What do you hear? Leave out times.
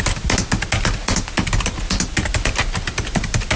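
Typing on a computer keyboard: quick, irregular key clicks that start suddenly and run on steadily, with a few louder keystrokes among them.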